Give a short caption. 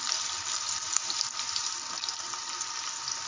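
Sliced onions sizzling in hot oil in a non-stick wok, with scattered small pops, as they are stirred with a spatula. The onions are frying toward light brown.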